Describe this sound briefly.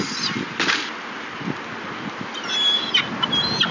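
Gulls calling.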